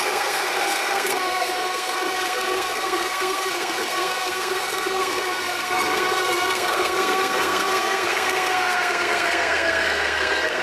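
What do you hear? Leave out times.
A few taps and clicks.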